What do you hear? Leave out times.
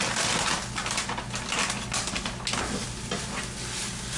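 Eggs sizzling in a nonstick frying pan while a slotted spatula stirs and scrapes them, with scattered clicks and taps of the utensil against the pan.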